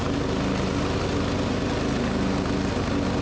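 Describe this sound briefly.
Briggs & Stratton riding lawn mower engine running steadily under load with the blades cutting tall grass.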